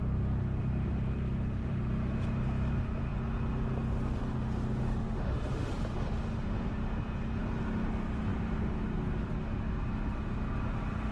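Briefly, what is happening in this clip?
Side-by-side UTV engine running steadily as it drives along a dirt trail, with a few short sharp clicks along the way.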